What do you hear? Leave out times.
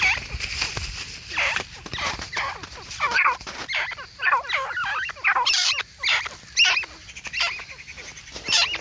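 A white-plumaged grey francolin (white teetar) calling.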